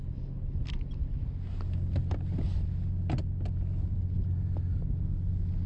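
Fishing boat's engine running steadily as a low hum, growing louder about one and a half seconds in, with a few sharp knocks and clicks over it.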